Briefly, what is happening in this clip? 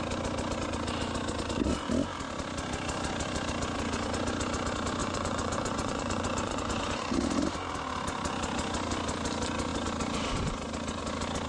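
Motorcycle engine running steadily.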